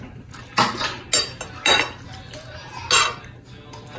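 Metal spoon and fork clinking and scraping against a ceramic plate while scooping food, four short sharp clinks.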